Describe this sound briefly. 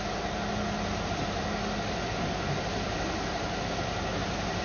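Large auto-feeding CO2 laser cutting machine running.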